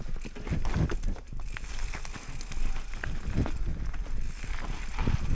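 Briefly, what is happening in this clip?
Giant Trance full-suspension mountain bike rattling down a rough trail, with irregular knocks and clatter over a steady low rumble.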